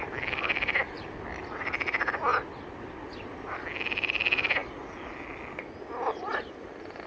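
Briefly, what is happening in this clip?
Green frogs croaking in a mating chorus.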